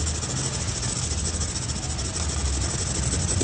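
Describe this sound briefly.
Paper blending stump rubbing back and forth over a graphite pencil swatch on drawing paper, a steady rubbing hiss.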